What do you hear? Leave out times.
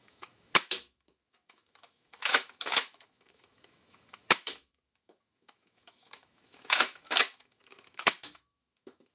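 Modified Nerf Alpha Trooper, a pump-action spring-powered dart blaster with an upgrade spring kit, being primed and fired again and again.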